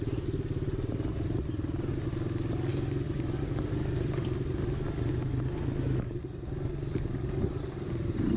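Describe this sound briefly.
Small ATV engine running at a steady, even speed while riding over a rough dirt track, with occasional knocks and rattles from the machine over bumps.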